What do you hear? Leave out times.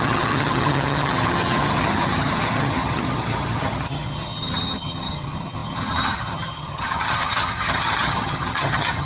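Automated side-loader garbage truck's diesel engine running steadily as the truck drives off.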